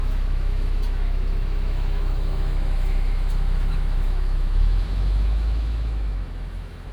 Traditional market, In the market entrance area, Traffic sound